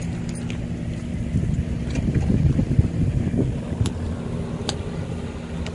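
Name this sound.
vehicle engine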